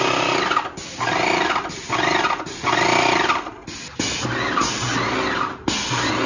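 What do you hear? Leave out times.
Graco Magnum LTS 15 airless paint sprayer running.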